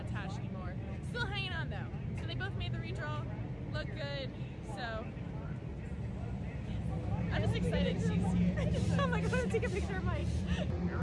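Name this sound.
speech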